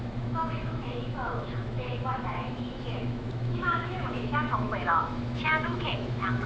瑞芳火車站, New Taipei City - Walking in the train station platform
Walking in the train station platform, Station Message Broadcast
New Taipei City, Taiwan, 2 December, 07:45